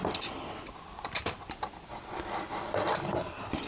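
Cardboard parcel box being handled and turned on a wooden table: a few faint, scattered taps and scrapes.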